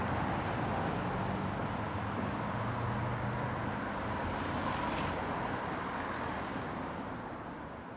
Soundscapes > Urban
Splott - Loud Scrambler Cars Lorries Footsteps - S Park Road Bridge
Recorded on a Zoom H4N.
fieldrecording, splott, wales